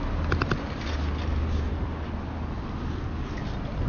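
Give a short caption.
Steady low rumble of street traffic and wind on the microphone of a camera carried on a moving bicycle.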